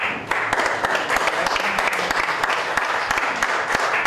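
A crowd applauding: a dense run of hand claps breaks out suddenly just after the start and keeps going steadily.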